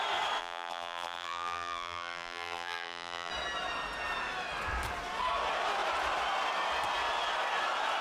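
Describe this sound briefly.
Boxing arena crowd noise with voices over it, changing abruptly several times where short fight clips are cut together.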